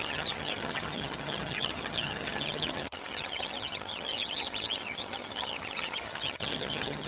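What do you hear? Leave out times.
A crowd of ducklings and chicks peeping nonstop, many short high peeps overlapping at once.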